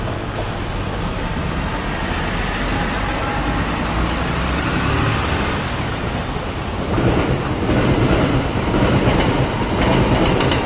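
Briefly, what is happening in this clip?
Trains on the railway running past.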